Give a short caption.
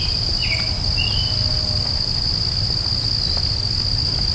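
Steady high-pitched insect chorus of crickets, with a low rumble underneath.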